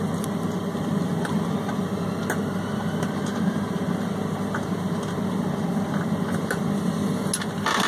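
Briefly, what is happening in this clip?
Steady low hum.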